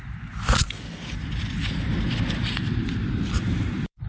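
Handling and movement noise over grass: one sharp knock just under a second in, then steady low rustling and scraping with a few faint ticks.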